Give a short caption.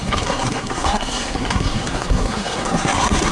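Scott Spark full-suspension mountain bike rolling fast over a rough dirt trail strewn with dry leaves and stones.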